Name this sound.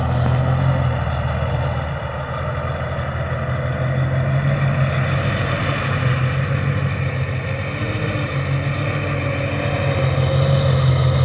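truck engine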